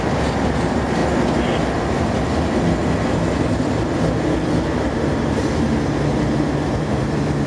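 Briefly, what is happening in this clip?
Slow-moving freight train of loaded ethanol tank cars rolling on the rails, a diesel locomotive engine running low under the rumble.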